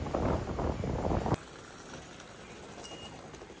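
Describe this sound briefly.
City street traffic, building to a loud rumble of a heavy vehicle passing close.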